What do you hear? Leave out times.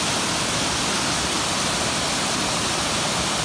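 Steady rush of white water pouring over boulders in a mountain river's rapids and small falls.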